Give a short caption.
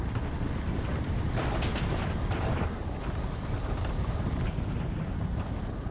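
Wind buffeting an on-board camera's microphone over the steady rumble of an alpine coaster sled running along its rail track, with scattered sharp clicks and rattles from the sled and track.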